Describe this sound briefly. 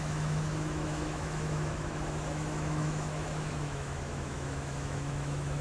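Jet ski engine running hard to pump water up the hose of a water jet pack, under the hiss and splash of the water jets.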